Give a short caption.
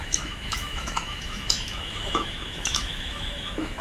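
Close eating sounds of two people eating rice and curry with their fingers: irregular short clicks and smacks of chewing and of fingers working the food.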